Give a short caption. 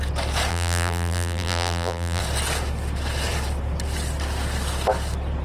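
Rake and hand tools scraping and dragging through wet concrete, with many short scrapes and knocks, over a steady low hum.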